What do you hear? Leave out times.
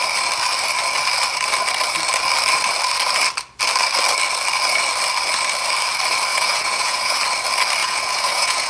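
Comandante hand coffee grinder being cranked.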